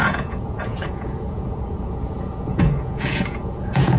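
Stainless steel saucepan slid across a glass-ceramic cooktop: a short rasping scrape at the start, then a quiet stretch and two light knocks near the end.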